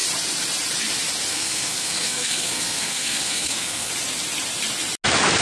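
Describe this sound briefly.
Steady hiss of a heavy downpour.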